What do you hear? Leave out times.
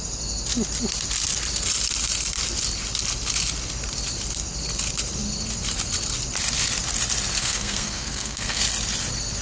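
Dry twigs snapping and dead leaves crackling as branches are cut and broken up for kindling, over steady chirping crickets.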